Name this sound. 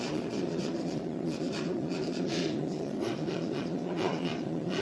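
pencil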